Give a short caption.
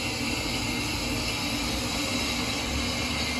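Small steam tank locomotive standing with steam hissing steadily.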